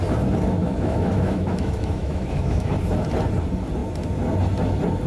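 Narrow-gauge 260 series electric train running along the track, heard from inside the driver's cab: a steady low rumble of wheels and running gear, with a few faint clicks now and then.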